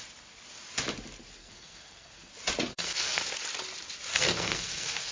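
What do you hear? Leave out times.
Bundles of harvested rice struck against a hard surface to thresh them by hand.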